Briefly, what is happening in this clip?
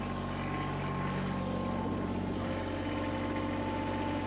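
A vehicle engine running at idle, its pitch rising and falling several times.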